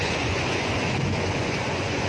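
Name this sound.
ocean waves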